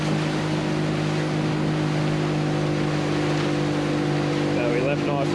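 Outboard motor of a Haines Hunter 445F runabout running steadily at cruising speed, a constant drone over the rush of water and wind as the boat planes along.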